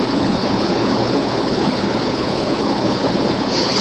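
Steady, even background hiss of room noise with no speech, and a faint, brief higher hiss near the end.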